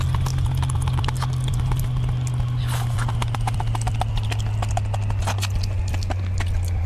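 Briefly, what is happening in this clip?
Close-miked eating of raw red shrimp: dense wet clicking, smacking and sucking as the shrimp is slurped and its shell peeled, over a steady low hum.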